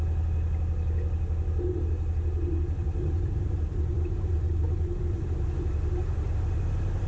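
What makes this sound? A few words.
boat engine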